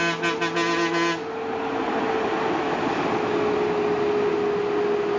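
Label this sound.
truck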